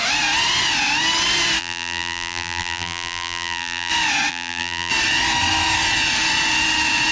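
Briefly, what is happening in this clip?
GEPRC Cinelog35 6S cinewhoop's brushless motors and ducted propellers whining steadily, the pitch bending up and down with throttle.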